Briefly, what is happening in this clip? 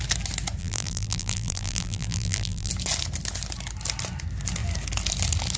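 Plastic snack and biscuit wrappers being crinkled and torn open by hand: a continuous close crackling.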